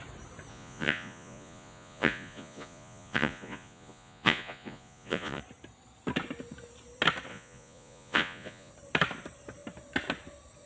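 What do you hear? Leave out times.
Husked coconuts tossed one after another onto a pile as they are counted, each landing with a hard knock.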